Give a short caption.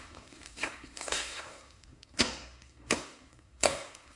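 Thick pink slime with foam beads being pressed, stretched and poked by hand, trapped air bursting out in sharp pops and crackles.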